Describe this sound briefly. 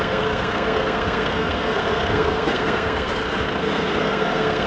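Volvo FH16 650 timber truck's 16-litre straight-six diesel engine pulling away under a full load of logs. Its revs rise and fall a few times, and it grows louder as it approaches.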